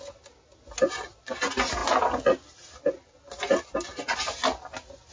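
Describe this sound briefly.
Paper pages of a large picture book being turned and pressed flat by hand: rustling paper and hands rubbing over the pages in several short bursts with quiet gaps between.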